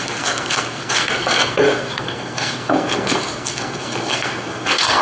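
Metal tools and lathe fittings being handled at a stopped wood lathe: a few irregular knocks and clinks, with one short metallic ping near the middle.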